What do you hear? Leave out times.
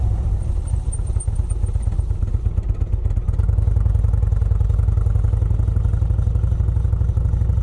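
Engine of a small vintage-style open car running steadily on the road, heard close up from the bonnet with road and wind noise.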